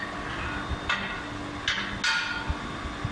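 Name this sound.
metal clink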